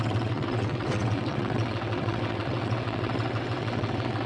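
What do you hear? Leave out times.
John Deere farm tractor's diesel engine running steadily while the tractor's plough hydraulics lift a rear-mounted manual backhoe-loader bucket, with a few short knocks along the way.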